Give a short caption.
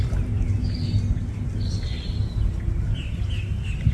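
Unseen birds chirping in short high notes, some in quick runs of several notes, over a steady low rumble.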